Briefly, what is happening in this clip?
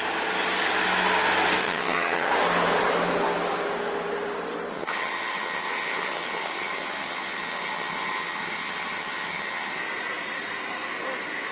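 Car engine running steadily at idle.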